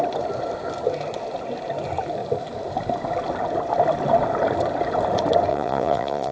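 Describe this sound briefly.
Underwater sound picked up by a diver's camera on a reef dive: a steady, muffled gurgling rush with many scattered faint clicks.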